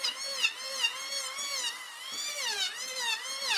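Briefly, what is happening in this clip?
Electric hand planer running while planing a pine board.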